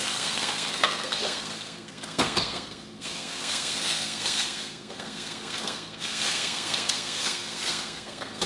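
Paper grocery bag rustling and crinkling as groceries are taken out, with a few knocks as items are handled, one a dull thump near the middle.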